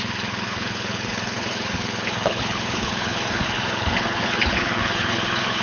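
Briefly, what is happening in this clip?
Engine idling steadily, with scattered sharp knocks and clanks.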